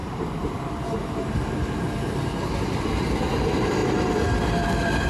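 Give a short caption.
JR East E129 series electric multiple unit pulling into a station and slowing, growing louder as it comes alongside: wheel and rail rumble, with a motor whine gliding down in pitch as it brakes and a steady high whine.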